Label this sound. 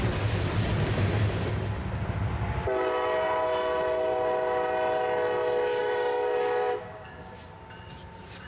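locomotive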